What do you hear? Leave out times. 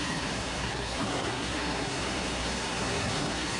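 Kobelco SK200 excavator's diesel engine running steadily.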